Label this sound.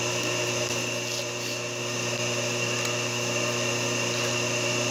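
sewing machine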